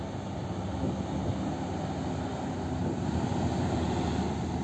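A container semi-truck's diesel engine running as the truck drives along a highway, with steady road and traffic noise.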